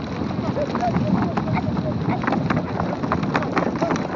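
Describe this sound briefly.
A herd of reindeer running in a corral, many hooves clattering under short shouting voices, easing into a steadier noise.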